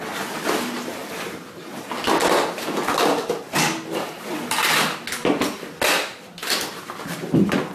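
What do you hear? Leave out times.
Aluminium magnetic bars of a pop-up display stand clacking and clicking against each other and the tile floor as they are gathered and stacked, a run of irregular sharp knocks.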